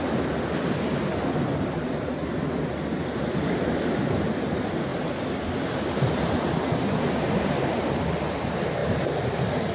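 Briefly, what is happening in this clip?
Sea surf washing onto a beach, a steady rush of waves.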